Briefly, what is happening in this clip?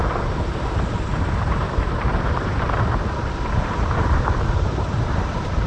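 Wind buffeting the microphone of a camera moving along a dirt trail: a steady low rumble, with a few brief hissy swells.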